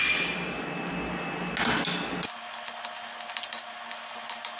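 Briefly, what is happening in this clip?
Ratchet wrench clicking in short bursts as the 10 mm bolts holding the outboard's lower unit are backed out, with metal clinks between.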